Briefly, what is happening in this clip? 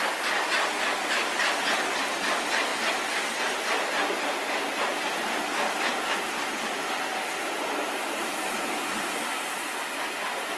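Coaches of a steam-hauled train rolling past close by, a steady rumble of wheels on rail.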